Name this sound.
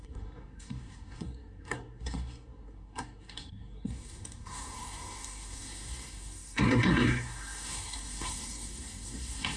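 frying pan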